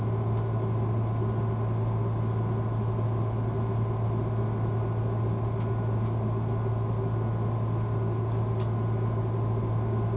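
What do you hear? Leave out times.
Airbus A330-300 cabin noise during the climb, heard from a seat inside the cabin: a loud, steady drone of the Rolls-Royce Trent 700 engines and airflow, with a strong low hum and a few steady tones, and a few faint ticks.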